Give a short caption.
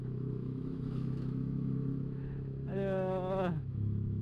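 Yamaha sport motorcycle engine running at a steady cruise.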